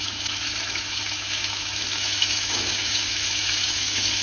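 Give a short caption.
Flour-coated chicken pieces deep-frying in a pan of hot oil: a steady sizzle with small crackles that grows gradually louder.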